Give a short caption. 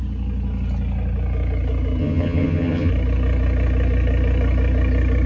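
Volvo T5 turbocharged engine idling just after being started with newly fitted fuel injectors, meant to cure a misfire. It runs steadily.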